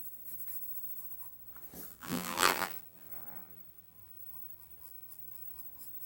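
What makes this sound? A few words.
drawing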